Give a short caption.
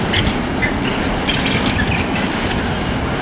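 Container freight train's wagons rolling along the tracks, with a few short high squeals from the wheels, the sound fading steadily as the train draws away.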